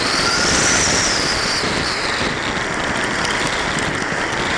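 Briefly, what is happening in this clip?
Onboard sound of a 1/10-scale 4x4 short-course RC truck lapping an asphalt track. Its electric motor and drivetrain whine climbs in pitch and falls away again with each burst of speed, several times over. Underneath runs a steady noisy rush of gears and tyres.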